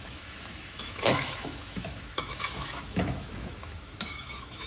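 Metal spoon stirring sliced gourd as it fries with turmeric in a metal pot, over a steady sizzle. A handful of sharper scrapes and knocks come where the spoon hits the pot's sides.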